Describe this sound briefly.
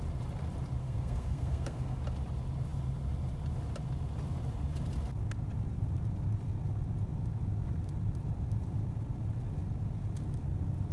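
Steady low rumble of road and engine noise heard inside a moving vehicle's cabin.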